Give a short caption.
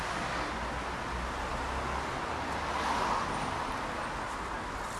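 Street traffic on a city avenue: the steady noise of passing cars.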